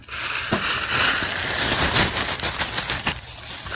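Clear plastic bags crinkling and rustling as a parcel is unpacked and its bagged parts handled, a dense run of sharp crackles with a short lull near the end.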